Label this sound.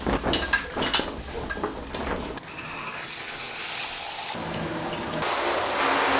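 shower spray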